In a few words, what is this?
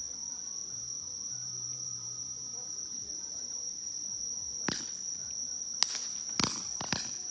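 firework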